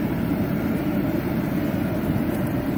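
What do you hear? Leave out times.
Pickup truck running and rolling slowly over farm ground, heard from inside the cab: a steady low engine-and-tyre noise.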